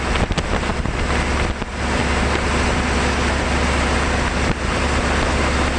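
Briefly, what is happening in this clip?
1999 GMC 3500's 6.5-litre turbo-diesel V8 running steadily under way, heard from beneath the truck with loud road and wind noise.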